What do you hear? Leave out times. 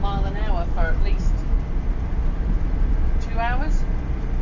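Steady low road and engine rumble inside a motorhome cab while driving, with voices talking over it at times.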